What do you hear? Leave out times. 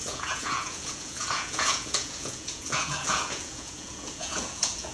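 A cocker spaniel gnawing and crunching a pork bone: irregular sharp cracks and clicks.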